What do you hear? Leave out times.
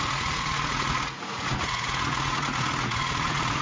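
Jigsaw cutting a thin stainless steel sheet, fed slowly along a straight line; pretty noisy.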